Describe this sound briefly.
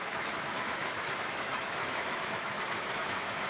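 OO gauge model trains running along the layout's track: a steady running noise of metal wheels on the rails, with an occasional faint click.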